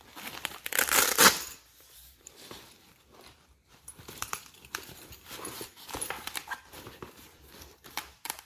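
Hook-and-loop (velcro) on a Dead On Tools tool-belt pouch, made of poly ripstop fabric, ripped apart with a loud tearing rasp about half a second in, then the pouch flaps rustle and rasp as they are handled and pressed down, with a few sharp clicks near the end.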